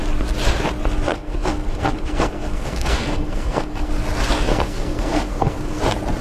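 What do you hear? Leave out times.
Crunching and chewing of a block of shaved ice coated in matcha powder, with many sharp irregular cracks as the ice is bitten and broken between the teeth. A faint steady hum runs underneath.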